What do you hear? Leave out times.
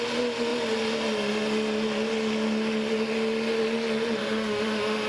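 Dodge Ram pulling truck's Cummins diesel engine running flat out under full load as it drags a pulling sled.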